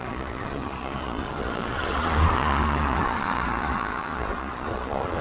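Road traffic noise, with a car passing close by: a steady wash of tyre and engine noise that swells about two seconds in and fades again.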